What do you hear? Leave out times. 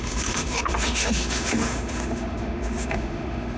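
Pages of a paperback graphic novel being turned and handled: soft paper rustles.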